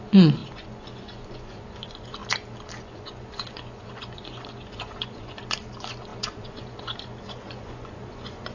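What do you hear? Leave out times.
Close-miked chewing and wet mouth smacks of a person eating shrimp, with scattered clicks throughout.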